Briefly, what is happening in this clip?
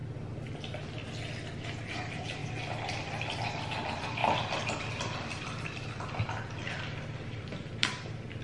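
A person drinking water from a plastic bottle, with gulps and liquid sounds. Small clicks and crackles of the plastic follow.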